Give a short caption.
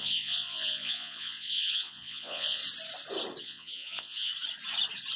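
Budgerigars chirping and chattering continuously, many birds at once.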